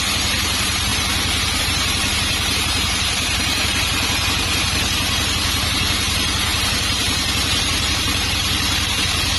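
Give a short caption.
Sawmill band saw running steadily as it cuts through a teak log: a constant machine drone with a fine, even pulse and a hiss above it.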